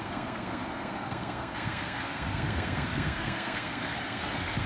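Wind buffeting the microphone over a steady rushing hiss, the low rumbles growing stronger about one and a half seconds in.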